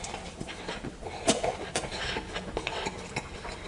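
Close-miked eating sounds: a big bite into a soft bread roll and chewing, with sharp wet mouth clicks, the loudest about a second and a half and two seconds in.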